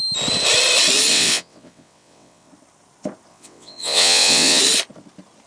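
Cordless drill with a small bit drilling pilot holes into a plastic battery case: two short runs, about a second and a half then about a second, each with a steady motor whine.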